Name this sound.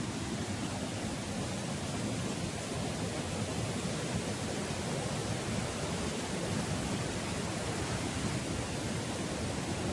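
waterfall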